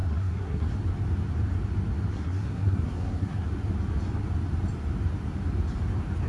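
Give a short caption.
Steady low rumble of a Boeing 787-9's cabin noise: engines and airflow heard from inside the cabin, even in level throughout.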